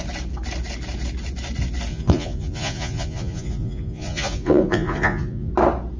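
Shredded coconut being shaken out of a container onto a plate: a run of quick dry rustling shakes, a sharp click about two seconds in, and two knocks with a short ring later on.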